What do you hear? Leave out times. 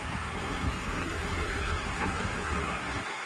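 Hyundai Terracan's 2.9-litre four-cylinder turbodiesel running at low speed during a slow off-road manoeuvre.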